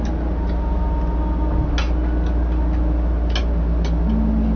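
A steady low hum under a few sharp clicks of utensils and dishes at a dinner table, the clearest about two seconds in and again a second and a half later.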